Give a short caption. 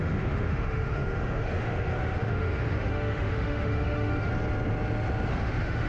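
Fan-cooled 440 two-stroke snowmobile engine under way, its pitch rising and falling with the throttle over a rushing noise.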